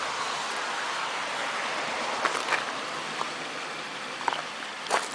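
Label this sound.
wind noise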